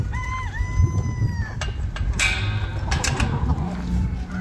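A rooster crows once: a call that dips early and then ends in one long held note. A single sharp knock follows about two seconds in.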